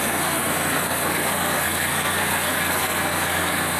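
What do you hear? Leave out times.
Tractor engine running steadily at a constant speed, driving a PTO chaff cutter, as a continuous even machine hum.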